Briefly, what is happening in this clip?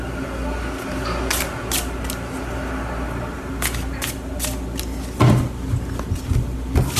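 Hands handling and shuffling a deck of fortune-telling cards.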